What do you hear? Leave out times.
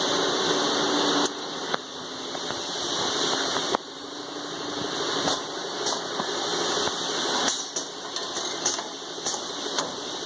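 Automatic drilling machine running with its vibratory bowl feeder: a steady mechanical noise with small metal parts rattling, and frequent sharp clicks and clatters of metal.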